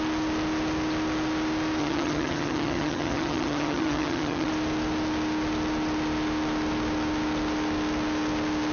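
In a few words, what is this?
race car engine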